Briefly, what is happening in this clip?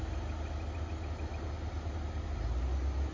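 Heavy diesel engine running steadily.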